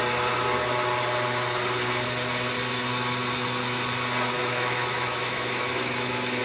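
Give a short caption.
CNC flatbed cutter running, its oscillating knife tool cutting foam sheet.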